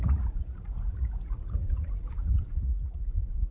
Sound recording by Zoe Soto. Wading in Kunkel Lake near the boathouse, Ouabache State Park, Bluffton, IN. Recorded at an Arts in the Parks Soundscape workshop at Ouabache State Park, Bluffton, IN. Sponsored by the Indiana Arts Commission and the Indiana Department of Natural Resources.
Bluffton, IN, USA, April 2019